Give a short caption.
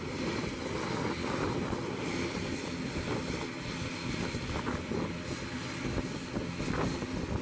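ATR 72-600's twin Pratt & Whitney PW127M turboprop engines running at taxi power.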